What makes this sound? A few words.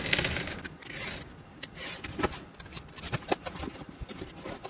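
knife cutting foam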